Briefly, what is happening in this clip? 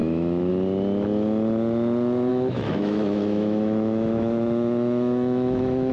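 Motorcycle engine running under way.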